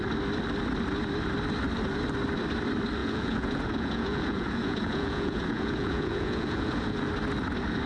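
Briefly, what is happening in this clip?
Trophy truck's race engine running hard under steady load.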